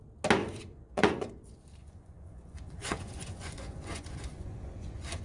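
Rubber mallet pounding a length of black ABS sewer pipe to drive it into old Orangeburg pipe: two heavy, ringing thuds in the first second and a half, then lighter knocks.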